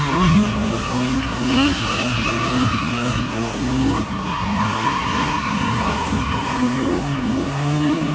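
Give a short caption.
Drift car engine revving hard, its pitch climbing and dropping again and again.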